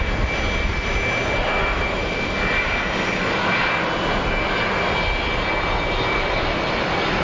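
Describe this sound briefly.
Jet aircraft engines running.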